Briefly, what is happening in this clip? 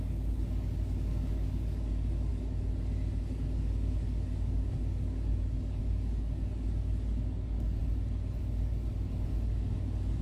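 Steady low in-cabin rumble of a Toyota Kijang LGX cruising on the highway: engine and tyres running on a wet road in heavy rain.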